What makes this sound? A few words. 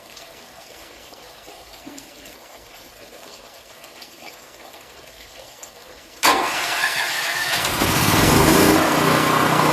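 generator engine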